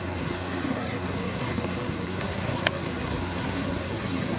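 Steady low engine hum with a constant drone, over outdoor noise.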